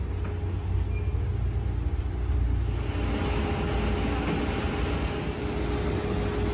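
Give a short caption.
Steady low mechanical rumble with one constant hum, the machinery noise of a jet bridge beside a parked airliner at the gate.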